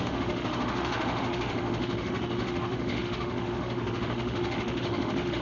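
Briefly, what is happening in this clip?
Ship's engine running with a steady low hum under a constant noisy hiss.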